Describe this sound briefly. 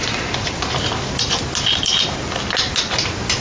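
Scattered light metallic clicks and taps as bolts are set into an oil pump and the pump is handled against the engine block, over a steady background hiss.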